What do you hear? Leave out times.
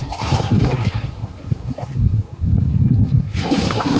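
Sea water washing and sloshing against the breakwater's rocks.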